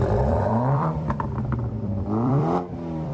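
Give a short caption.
BMW Z4 roadster engine through its sports exhaust.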